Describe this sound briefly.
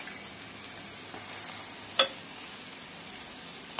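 Ghee sizzling steadily under a wheat-flour paratha in a non-stick pan over a low gas flame. A steel spoon scrapes and clicks against the pan now and then as it spreads the ghee.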